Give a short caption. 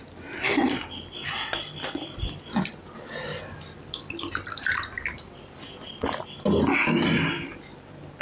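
Eating by hand at a metal plate: a scatter of short wet slurps, lip smacks and clicks as fingers scrape up the last food from a steel plate and are licked clean.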